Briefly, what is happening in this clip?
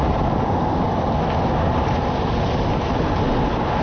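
Steady rolling road noise and wind rush on a GoPro carried low over the pavement.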